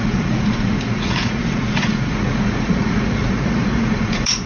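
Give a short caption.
Kitchen scissors cutting napa cabbage kimchi: a run of sharp, irregular snips.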